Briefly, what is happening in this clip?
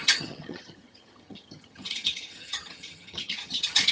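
Scattered clicks and light knocks with a few short bursts of rustling, as things are handled and set down.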